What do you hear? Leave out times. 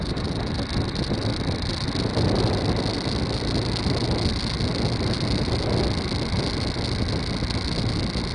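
Motorcycle cruising at a steady road speed: engine, tyre and wind noise rushing over the microphone, even and unbroken.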